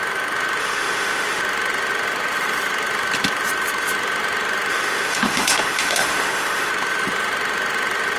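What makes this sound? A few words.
plastic bag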